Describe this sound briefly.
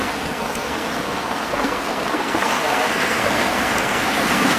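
Ocean surf ambience: steady wash of waves, rising in three slow swells of surging surf.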